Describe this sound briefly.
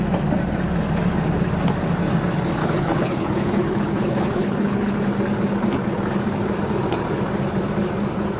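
Narrow-gauge diesel railcar and its trailer coach rolling slowly past, the engine's steady hum growing louder as it nears. The wheels click over rail joints now and then.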